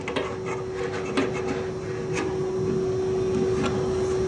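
Light clicks and taps of a bent aluminum strip being handled and test-fitted against a microwave oven's metal chassis, over a steady hum.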